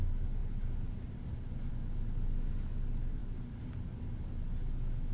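Steady low hum and rumble of background noise picked up by the recording microphone, with a single faint mouse click near the end.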